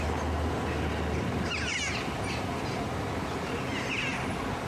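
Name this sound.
bird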